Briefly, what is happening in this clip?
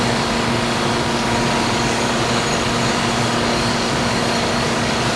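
Caterpillar 2.25-megawatt diesel generator sets running at a steady speed: a loud, even engine noise with a steady hum.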